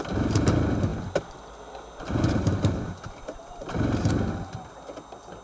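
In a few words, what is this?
snowmobile engine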